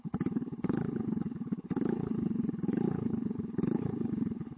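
Honda Grom's 125 cc single-cylinder four-stroke engine idling through an aftermarket MNNTHBX exhaust, then revved four times in quick throttle blips about a second apart, each one rising sharply and dropping back to the even idle.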